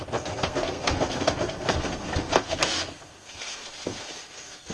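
Paper towel being pulled from a wall-mounted roll towel dispenser, its feed mechanism whirring and clicking rapidly for about three seconds, followed by a few footsteps on wooden decking.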